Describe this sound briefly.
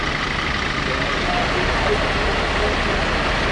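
Steady drone of idling fire-engine and emergency-vehicle engines.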